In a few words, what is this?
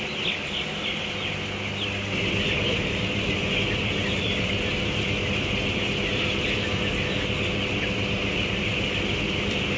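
chicks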